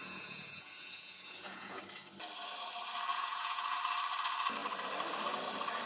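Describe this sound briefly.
A drill press drilling a hole through a steel bar held in a machine vise.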